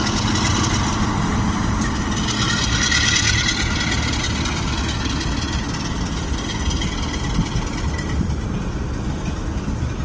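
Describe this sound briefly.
Class 45 'Peak' diesel locomotive running as its train moves through the station.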